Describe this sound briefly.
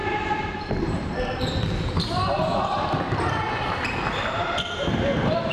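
Futsal match play in an echoing sports hall: the ball is kicked and knocks on the wooden court again and again, while players shout to each other.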